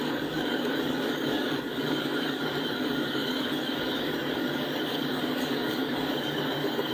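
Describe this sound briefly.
Freight cars rolling past on the rails: the steady running noise of steel wheels on track.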